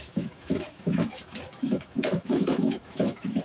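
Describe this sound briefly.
Plastic paddle stirring detergent mixture in a plastic basin.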